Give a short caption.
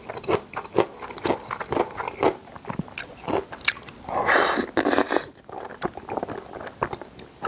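Close-miked eating of carbonara spaghetti.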